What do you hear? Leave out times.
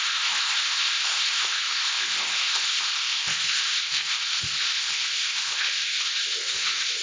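Chopped onions with garlic and ginger paste sizzling in hot oil on a tawa, while a slotted spatula stirs and scrapes, knocking against the pan.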